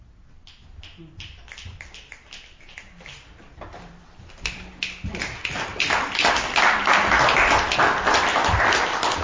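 Audience applause: a few scattered claps that build into full, dense clapping from about five seconds in.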